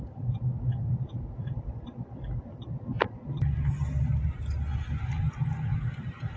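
Car interior while driving: steady low road and engine rumble with a light, evenly spaced ticking. A single sharp click sounds about three seconds in, and the sound cuts off suddenly near the end.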